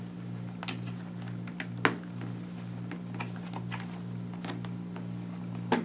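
Snap fasteners on a Schuberth C3 helmet's neck roll popping open, with handling clicks, as the neck roll is pulled free: two sharper snaps, about one and a half seconds in and about five and a half seconds in, with lighter ticks between, over a steady low hum.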